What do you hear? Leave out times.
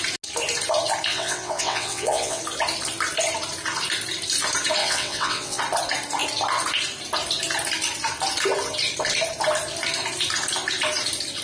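Running water splashing and gurgling steadily, with many small bubbling plops.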